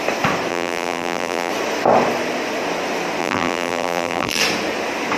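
A ball knocking on a hard tiled floor and off a cricket bat during indoor cricket: a handful of short, sharp knocks, the loudest about two seconds in.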